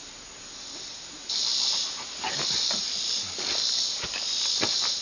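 Insects buzzing, a high hiss in repeated pulses that starts about one and a half seconds in, with scattered footsteps on dirt over it.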